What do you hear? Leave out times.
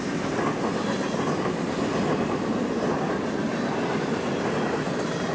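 Covered grain hopper cars of a freight train rolling past: a steady rumble of steel wheels on rail, with a regular clickety-clack of the wheel sets.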